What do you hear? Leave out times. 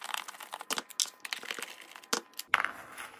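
Quick small clicks and crackles of a screwdriver working screws out of the plastic base of an electric pencil sharpener, with gloved hands handling the housing.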